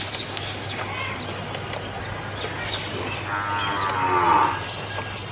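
A single moo from one of the penned cattle, lasting about a second and a half about three seconds in and growing louder toward its end, over a steady low hum.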